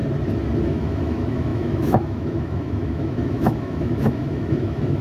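A cleaver cutting eggplant on a wooden board: three sharp knocks, about one and a half seconds in and then twice more close together a second and a half later, over a steady low rumble.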